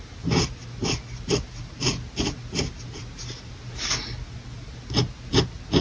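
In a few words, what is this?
dip pen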